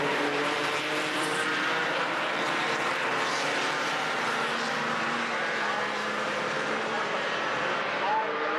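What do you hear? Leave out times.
Four-cylinder Four Fun class stock cars racing on a short oval track, several engines at once, their pitch rising and falling as they accelerate, lift and pass.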